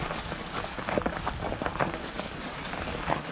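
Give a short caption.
M2S All Terrain R750 electric fat-tire bike riding over a thin layer of cold snow: tires crunching and bumping along the trail.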